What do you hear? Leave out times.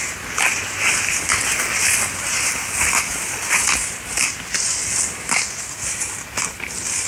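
Cattle grazing tall Mombaça grass.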